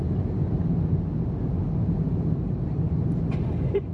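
Steady low drone of an airliner cabin in flight, with a brief knock near the end.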